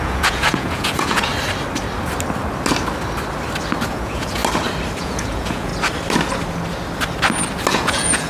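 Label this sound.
tennis racket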